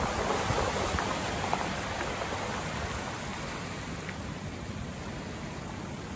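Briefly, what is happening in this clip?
Wave backwash draining over a cobble beach, the rounded stones knocking and clacking together as the water rolls them.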